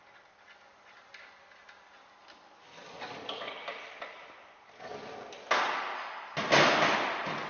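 Workshop hand tools and small metal parts being handled: a few light clicks at first, then rustling and two louder clatters, the second longer, as parts are put down and a tool is picked up.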